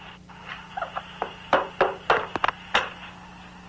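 Several short, sharp clicks and taps between about one and three seconds in, over a steady low electrical hum.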